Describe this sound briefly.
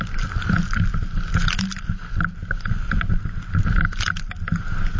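Drift trike running over snow, heard from a camera on the rider: a heavy wind rumble on the microphone with constant rattling and knocks from the trike, over a steady high hum.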